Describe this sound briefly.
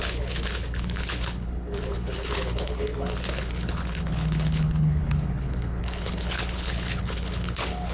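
Foil trading-card pack wrappers crinkling and tearing as packs are ripped open and the cards handled, in irregular rustling spells that come and go, over a steady low hum.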